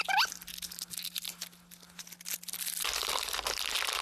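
Shiny foil blind-pack wrapper being torn open and crinkled by hand, a dense crackle starting about three seconds in after a few light handling clicks.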